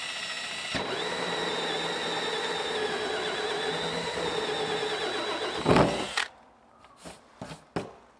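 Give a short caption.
Cordless drill spinning a hole saw through a plastic tank lid.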